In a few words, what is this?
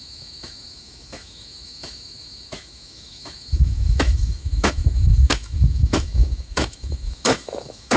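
hoe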